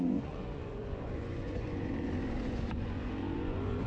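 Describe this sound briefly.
Dirt bike engine being ridden on the trail, its pitch rising and falling continually as the throttle is worked on and off.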